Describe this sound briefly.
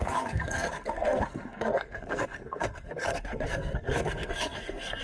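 Repeated rasping scrapes of a boat hull's underside being scrubbed clean of fouling below the waterline, with water sloshing. The camera is underwater, so the sound is muffled.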